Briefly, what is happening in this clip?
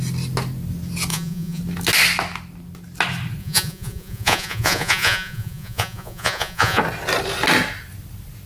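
Thin clear plastic sandwich-wedge container being opened and handled.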